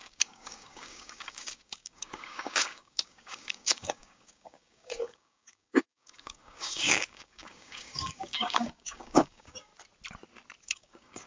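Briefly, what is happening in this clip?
Close-up chewing and mouth sounds of a man eating chicken curry with his fingers: faint, irregular clicks and smacks.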